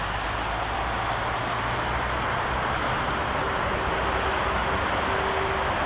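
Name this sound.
traffic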